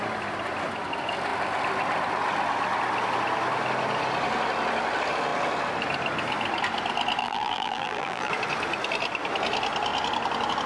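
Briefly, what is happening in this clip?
Heavy truck engines running in a line of standing water tankers, with voices over them.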